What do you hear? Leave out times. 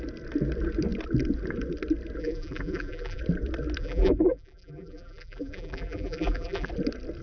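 Muffled underwater water noise picked up by a submerged camera: water sloshing and gurgling with small clicks and short bubbling glides.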